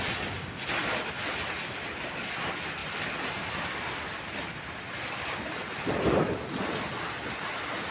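Heavy rain pouring in a windy thunderstorm, a steady hiss of rain; a louder low rumble swells about six seconds in.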